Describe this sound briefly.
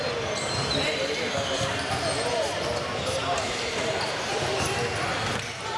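Live basketball game sound in an echoing gym: a ball dribbling and bouncing on the hardwood, sneakers squeaking in short high squeals several times, and players and onlookers calling out.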